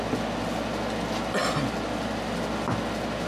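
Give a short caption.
Wooden soap loaf molds full of fresh cold-process soap batter tapped down on the counter.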